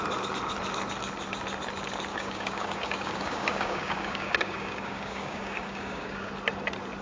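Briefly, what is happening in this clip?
A G-scale live-steam Roundhouse Fowler locomotive runs past with its freight wagons, their wheels clicking and rattling along the track. The locomotive has no chuffer fitted, so there is no exhaust beat.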